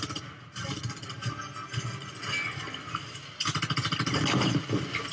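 Bursts of rapid automatic gunfire: a burst at the start, scattered shots after it, then a longer, louder burst over the last two seconds.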